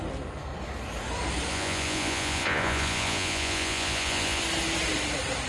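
A single sharp knock about two and a half seconds in, the loudest sound, and a second knock near the end, over a steady background hum.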